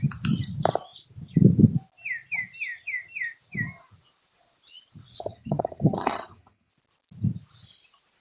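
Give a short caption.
Birds chirping: short repeated calls and two quick runs of falling notes, over a steady high-pitched trill that starts and stops, with faint low thumps.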